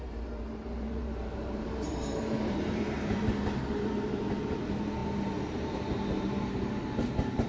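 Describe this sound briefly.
A passenger train's electric locomotive running close alongside on the next track.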